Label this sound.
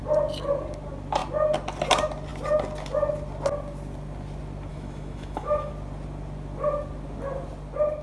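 dog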